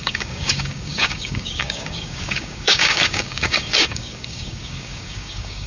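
A few scattered light knocks and clicks, with a sharper knock about two and a half seconds in, from a person moving about in a minivan's cabin while holding the camera.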